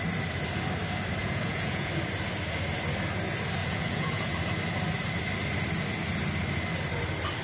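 A steady low mechanical drone with a faint, steady high tone above it, even throughout.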